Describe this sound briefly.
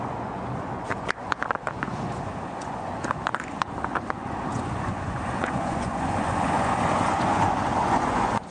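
Tyre noise of vehicles rolling over a stone-sett cobbled street.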